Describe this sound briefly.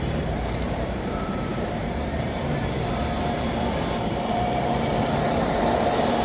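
SuperVia 500-series electric multiple-unit train running past close below, a steady rumble with a faint whine.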